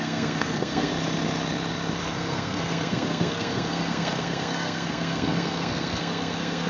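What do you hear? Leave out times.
Small motorcycle engine running at a steady pitch while cruising with several riders aboard, with rushing wind and road noise.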